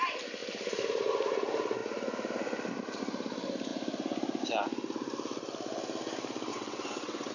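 A small engine running steadily with a fast, even pulse, starting about half a second in.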